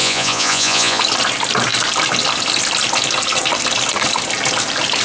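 Stew simmering in a steel pot on a gas stove, cooked down until its oil has separated: a low, steady bubbling sizzle with scattered small ticks, and one sharp metal clink about four seconds in as the spoon serves from the pot.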